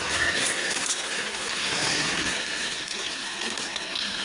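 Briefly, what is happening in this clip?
Electric motor and gearbox of an RC scale crawler whining as it creeps over moss and leaves, the whine rising and falling briefly.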